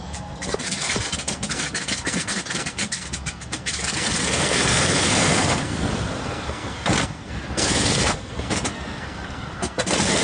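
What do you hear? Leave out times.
FG-1D Corsair's Pratt & Whitney R-2800 18-cylinder radial engine cold-starting: it turns over, fires unevenly with pops and gaps.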